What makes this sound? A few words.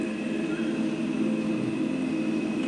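bird calls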